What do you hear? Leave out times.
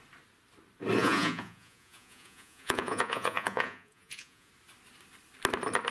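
Brass pipe fittings being handled, screwed together and set down on a wooden workbench: scattered metallic clinks and knocks.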